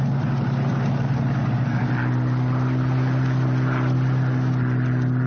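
Supermarine S6B racing seaplane's Rolls-Royce R V12 aero engine running at full power on its takeoff run across the water, a steady loud drone whose tone changes slightly about one and a half seconds in.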